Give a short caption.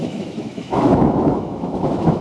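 Thunder.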